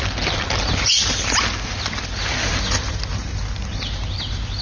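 A long-tailed macaque gives one sharp, high-pitched squeal, about half a second long, about a second in. Near the end come several short, high chirps.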